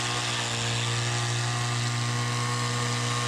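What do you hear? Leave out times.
Small engine of a walk-behind power screed running steadily at constant speed as the screed is drawn across wet concrete.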